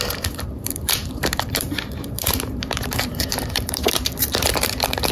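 Foil wrapper of a Pokémon card booster pack crinkling and crackling as fingers pick at its sealed top edge, trying to tear it open. Scattered sharp crinkles, coming thicker in the last couple of seconds.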